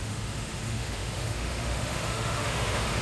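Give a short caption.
Heavy rain falling on wet pavement, a steady hiss, with a low rumble of road traffic underneath.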